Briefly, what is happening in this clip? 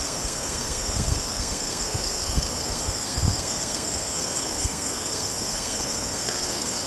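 Steady high-pitched chorus of insects shrilling on and on.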